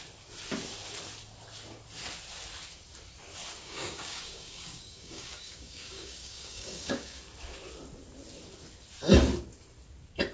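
Shetland pony mare in labour lying in straw: soft rustling of straw and breathing, then a short loud blast of breath about nine seconds in and a smaller one a second later.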